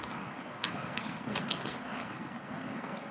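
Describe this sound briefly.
Close-miked chewing of juicy fresh pineapple.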